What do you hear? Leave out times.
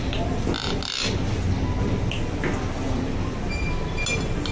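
Knife and fork tapping and clinking against a ceramic plate as a baked cake is cut into and a slice is worked free: a scattering of sharp clinks.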